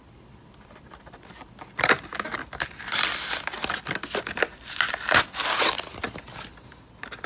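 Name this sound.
toy packaging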